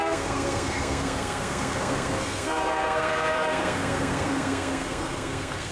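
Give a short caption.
CSX diesel freight locomotive passing close by and sounding its air horn: two short blasts.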